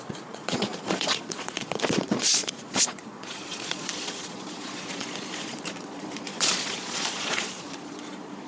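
Grapefruit tree leaves and twigs rustling and crackling as a hand pushes into the foliage to reach a fruit. A burst of sharp crackles and snaps comes about half a second in, and a shorter rustle comes near the end.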